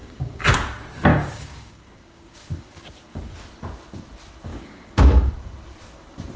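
A wooden interior door being pushed open, with two short scraping swishes and then a loud thud about five seconds in, amid small knocks.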